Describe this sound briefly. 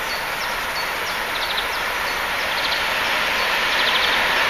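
Small birds chirping and calling over outdoor ambience.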